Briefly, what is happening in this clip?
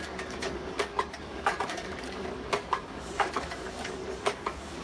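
Automatic wire chain making machine running, feeding wire through its straightening rollers and forming it into links.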